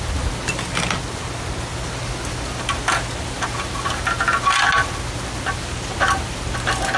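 Light, irregular clicks and taps, about eight of them, the loudest about four and a half seconds in, over a low steady hum.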